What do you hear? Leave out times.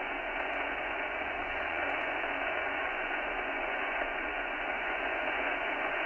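Steady static hiss from the speaker of an AOR AR5001DX communications receiver tuned to the 80-metre band, cut off above about 3 kHz. There is only band noise and no voice signal on the frequency.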